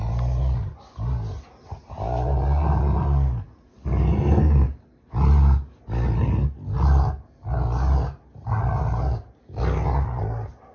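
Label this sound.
dog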